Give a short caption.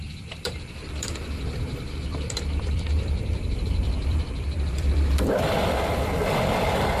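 A machine tool running with cutting noise, heard in several short stretches that change abruptly.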